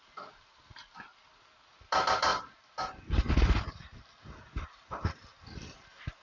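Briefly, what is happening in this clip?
Spatula stirring and scraping chickpeas frying in a pot, in irregular scrapes and knocks.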